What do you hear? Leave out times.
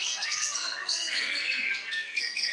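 White-rumped shamas singing in contest cages: a dense, unbroken stream of fast, varied whistles, chirps and trills, with several birds' phrases overlapping.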